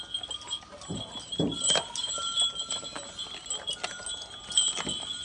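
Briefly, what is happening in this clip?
Sheep bleating a few times, with livestock bells tinkling.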